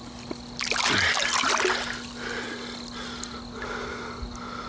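Blue catfish splashing and thrashing at the water's surface for about a second, starting about a second in, as the released fish kicks away.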